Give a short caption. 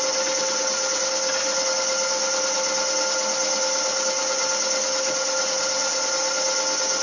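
Scattered knocks and scrapes of chips being cleared off a milling machine table.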